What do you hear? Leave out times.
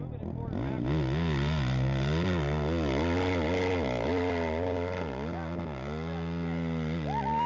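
Big hillclimb motorcycle engine on nitro fuel, running hard up a steep climb, its revs rising and falling as it goes.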